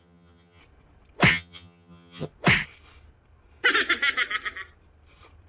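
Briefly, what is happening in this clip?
Close-up eating sounds from a person eating fried chicken by hand.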